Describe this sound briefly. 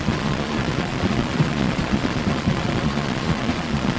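A heritage steam train's carriages running along the line, heard from an open carriage window as a steady, loud rumble and rush.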